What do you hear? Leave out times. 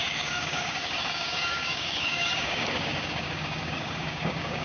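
Homemade bandsaw sawmill ripping teak into boards: the band blade cutting through the wood over the steady running of the machine. The sound shifts abruptly several times.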